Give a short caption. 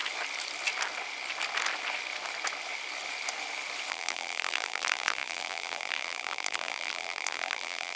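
Road bike riding at speed, heard through a camera mounted on the bike: a steady hiss of tyres and wind, broken by frequent sharp clicks and rattles.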